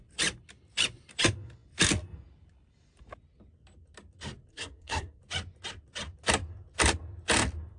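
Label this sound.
cordless driver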